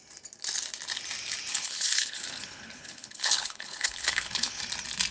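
Foil Pokémon booster-pack wrapper crinkling and tearing as the pack is ripped open by hand and the cards are pulled out. It starts about half a second in, with louder crackles and rips coming and going throughout.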